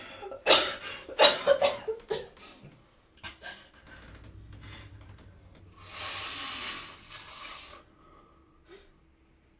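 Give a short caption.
A person gasping and breathing hard.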